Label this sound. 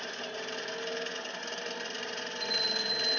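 lathe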